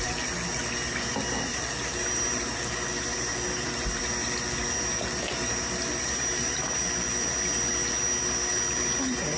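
Electric immersion blender running steadily in a glass bowl of melted oils and waxes, its motor whining evenly as the blade churns the liquid. A few light taps come through over it.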